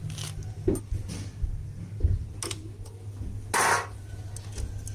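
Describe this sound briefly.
Hand tools and small metal engine parts clinking and tapping as a motorcycle engine is taken apart.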